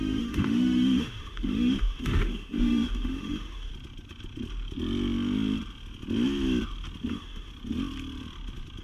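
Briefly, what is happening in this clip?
2017 KTM 250 XC-W two-stroke dirt bike engine working hard off-road.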